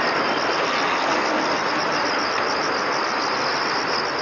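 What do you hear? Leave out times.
A continuous, high-pitched insect chorus, a rapidly pulsing trill that holds steady throughout, over a constant wash of background hiss, with a few faint short chirps now and then.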